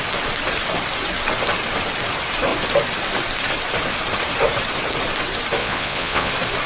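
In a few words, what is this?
rain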